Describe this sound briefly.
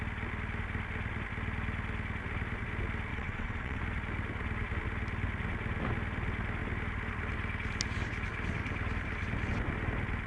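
Motorcycle engine running faintly at low, steady revs, ticking over without any revving.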